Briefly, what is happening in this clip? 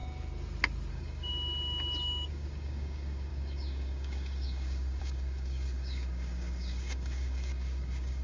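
Ford Explorer cabin with the engine idling as a steady low hum.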